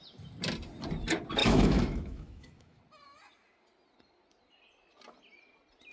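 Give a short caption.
Wild birds chirping and singing in the background.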